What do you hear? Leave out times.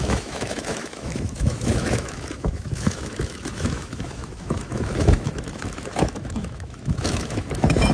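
Plastic trash bags rustling and crinkling as they are handled and shifted inside a dumpster, with a few sharp knocks from the contents.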